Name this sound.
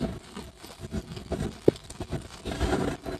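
screws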